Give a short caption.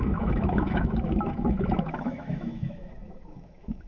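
Scuba diver's exhaled air bubbling out of the regulator, heard underwater.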